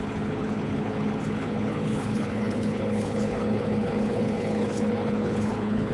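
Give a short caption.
A John Deere 75D excavator's diesel engine running steadily, a constant drone.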